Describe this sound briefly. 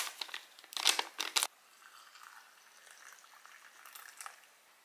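Tableware being handled.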